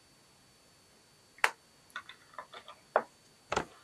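Small plastic makeup compacts and packaging being handled: a sharp click about one and a half seconds in, a run of light ticks and taps, then a heavier knock near the end as something is set down.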